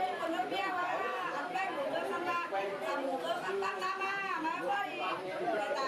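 Several women's voices at once, a continuous stream of overlapping talk and voice with no pause.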